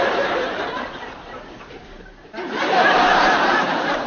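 Audience laughing in two waves, the second swelling up a little past halfway through.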